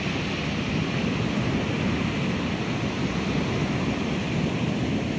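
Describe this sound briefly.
Ocean waves crashing and washing ashore: several sampled wave crashes overlap into a continuous rush, each panned to its own place in the stereo field.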